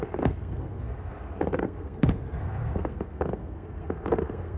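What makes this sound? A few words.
fireworks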